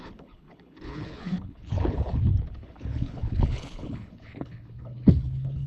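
A hooked bass being reeled in on a baitcasting reel and brought to the boat: fine whirring from the reel at first, then rough splashing and handling noise. A sharp knock comes about five seconds in, and a low steady hum starts just before it.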